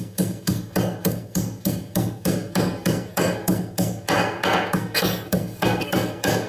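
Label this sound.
mortar and pestle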